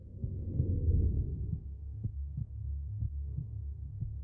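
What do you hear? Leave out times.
Film sound-design heartbeat.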